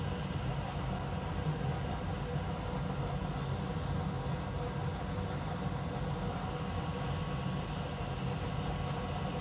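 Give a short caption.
Steady blowing and fan whir from a bench hot-air rework station and a fume extractor running while a chip is desoldered.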